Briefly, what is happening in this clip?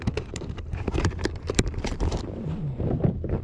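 Fishing gear being handled in a kayak: a run of quick scratchy clicks and scrapes.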